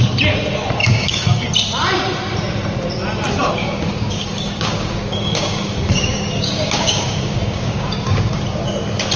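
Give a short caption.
Badminton play echoing in a large sports hall: sharp, irregular clicks of rackets striking shuttlecocks, short high squeaks of court shoes on the wooden floor, and a background murmur of many voices.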